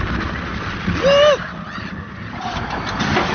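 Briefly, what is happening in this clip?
Rushing wind and track rumble on board a moving roller coaster, heard from the rider's seat.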